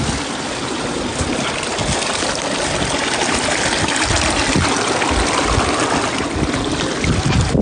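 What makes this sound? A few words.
ambient noise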